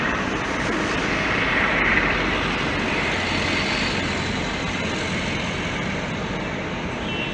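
Distant Boeing 747 taxiing, its four jet engines at low power giving a steady rushing roar with a faint whine, swelling slightly about one and a half seconds in.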